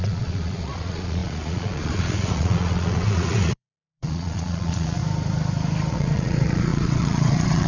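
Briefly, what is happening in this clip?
Steady low rumble of motor traffic, motorbike engines among it, broken by three brief silences.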